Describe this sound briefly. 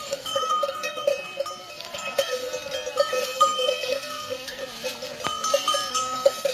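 Bells on a grazing cattle herd clanking and ringing unevenly as the animals move, several bells at different pitches sounding at once.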